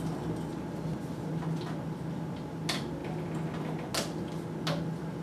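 Plastic cable carrier (drag chain) links being snapped shut by hand: sharp plastic clicks about two and a half, three and a half and four and a half seconds in, over a low steady hum.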